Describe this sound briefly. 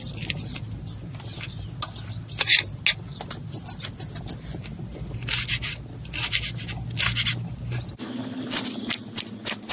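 Kitchen knife chopping on a wooden cutting board as chillies and ginger are sliced: quick runs of sharp knocks, with pauses between runs.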